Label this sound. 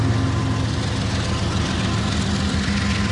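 freight train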